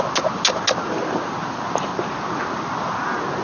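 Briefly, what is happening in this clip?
A person whistles two short notes.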